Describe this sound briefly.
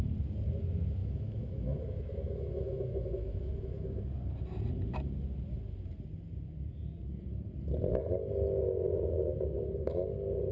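Car engines running as cars drive by close on a road.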